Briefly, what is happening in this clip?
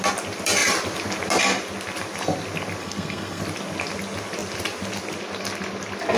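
A metal ladle stirring and scraping a thick, ghee-rich sweet rice-and-lentil mixture against the side of a heavy aluminium pan.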